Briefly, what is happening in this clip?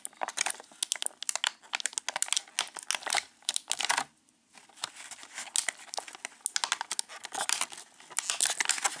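Thin plastic blister packaging crinkling and crackling as it is handled and parts are pulled out of it, in bouts broken by two short pauses.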